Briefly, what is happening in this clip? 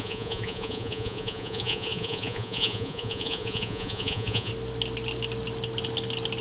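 Cola boiling in a saucepan: a continual scatter of small bubbling pops and crackles, over a steady low hum.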